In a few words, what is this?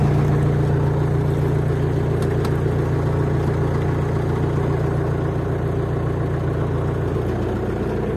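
boat engine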